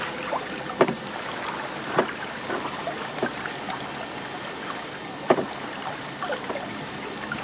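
Water lapping and splashing against a small sailing yacht's hull under way, over a steady hiss, with a few sharper splashes, the loudest about five and a half seconds in.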